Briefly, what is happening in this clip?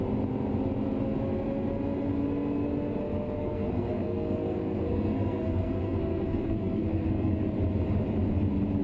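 BMW E36 M3's 3.0-litre straight-six engine running hard, heard from inside the cabin.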